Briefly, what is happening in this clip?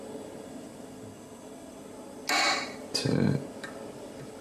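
Single-pin picking of a pin tumbler challenge lock with a hook pick: a few sharp metallic clicks from the pick and pins in the keyway.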